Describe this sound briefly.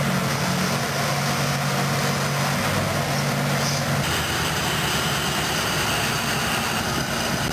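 Heavy-haul transporter carrying a mining shovel, its engine running steadily.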